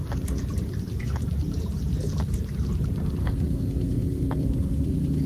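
Outdoor marsh ambience: a steady low rumble with faint trickling of shallow floodwater and scattered small ticks. A faint steady hum joins about halfway through.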